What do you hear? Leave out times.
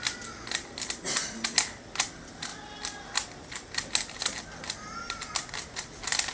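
A plastic 3×3 Rubik's Cube being turned rapidly by hand: quick, irregular clicking and clacking of the layers.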